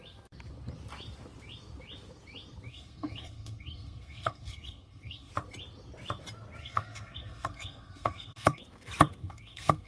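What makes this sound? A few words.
kitchen knife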